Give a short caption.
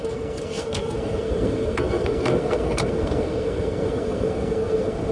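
Fan coil unit's blower motor running with a steady hum over a rush of air, with a few light clicks as the bleeder valve is opened a little more.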